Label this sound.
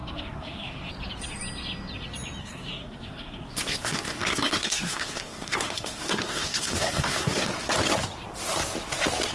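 handling noise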